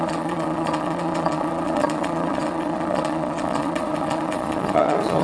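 Bedini SSG monopole energiser running: the magnet wheel spinning past the pulsed coil gives a steady hum with a faint, rapid, even ticking as the coil fires. The wheel is gaining speed very slowly.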